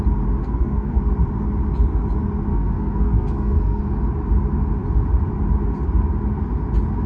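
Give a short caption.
Boeing 737 MAX 8 taxiing, heard from inside the cabin: a steady low rumble with the engines' even hum at several pitches, and a few faint ticks.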